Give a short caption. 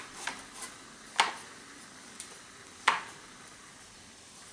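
Shimano Dura-Ace crank's preload cap being screwed in by hand with a Park Tool cap tool.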